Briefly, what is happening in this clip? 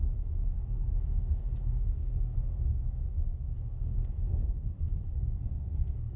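Car driving along a rough unpaved road, heard from inside the cabin: a steady low rumble of engine and tyres, with a few brief knocks from bumps.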